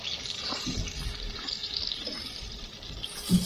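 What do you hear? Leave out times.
Battered mangrove snapper fillets frying in a pan of hot oil, with a steady crackling sizzle. A few light knocks come through.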